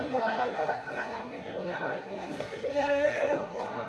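Men's voices talking over one another: crowd chatter.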